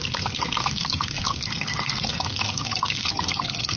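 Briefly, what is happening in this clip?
Shallow water pouring and splashing over a muddy ledge into a small pool.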